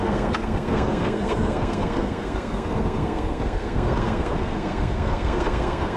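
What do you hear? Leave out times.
Enduro e-mountain bike being ridden over rough ground: a continuous rattling clatter of tyres, chain and frame over a steady low hum.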